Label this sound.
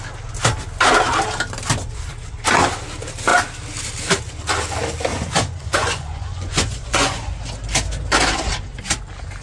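construction work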